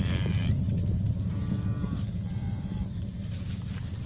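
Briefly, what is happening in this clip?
Hungry beef cattle mooing as they come in for feed.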